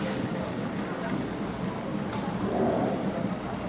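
A large aluminium stockpot of water at a rolling boil: a steady bubbling hiss, with water draining back into the pot from a lifted mesh skimmer of boiled pork.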